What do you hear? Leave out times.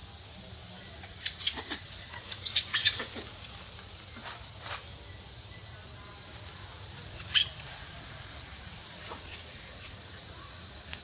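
Forest sound outdoors.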